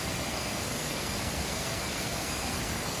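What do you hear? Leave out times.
Steady rushing roar of a large waterfall.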